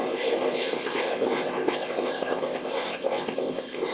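Metal spoon stirring a thick, cooking mixture in an aluminium pot, scraping and rattling against the pot in a steady crackly stream.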